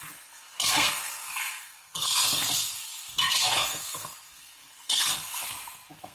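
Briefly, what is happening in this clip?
A metal spatula scraping and tossing chicken feet around a wok. A few sharp taps come first.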